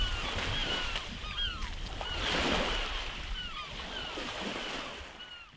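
Sea washing onto the shore, swelling briefly about halfway through, with many short repeated chirps, typical of birds, over it; the sound fades out near the end.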